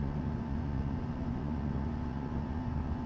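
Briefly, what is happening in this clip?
Triumph Tiger 900 Rally Pro's inline three-cylinder engine through its stock exhaust, heard onboard at speed. It rises in pitch under acceleration.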